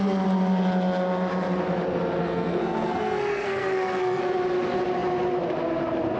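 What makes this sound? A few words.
race car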